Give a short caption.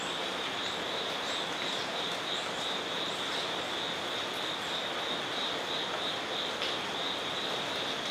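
A steady insect chorus: a continuous, evenly pulsing high trill over a constant background hiss.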